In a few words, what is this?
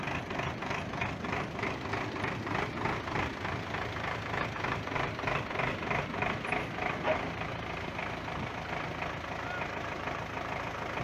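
tractor engine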